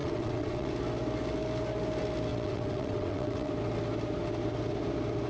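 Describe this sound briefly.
Inside the cab of a T class diesel-electric locomotive on the move: the diesel engine running steadily under load, with a steady whine over it that drifts slightly in pitch, and the running noise of wheels on track.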